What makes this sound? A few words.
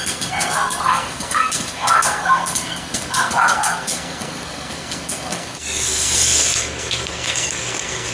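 dog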